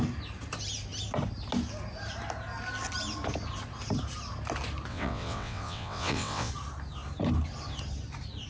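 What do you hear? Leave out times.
Repeated sharp taps and knocks of a spoon and boiled eggs against a bowl and a plastic container as the eggs are moved into the sauce. Hens cluck now and then in the background.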